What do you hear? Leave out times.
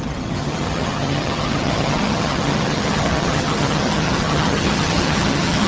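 Rushing river water, a steady wash of noise that grows gradually louder.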